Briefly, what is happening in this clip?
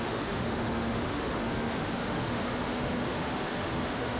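RC airplane propeller and motor in flight, heard through the plane's own onboard camera microphone as a loud, steady rush of prop wash and wind noise.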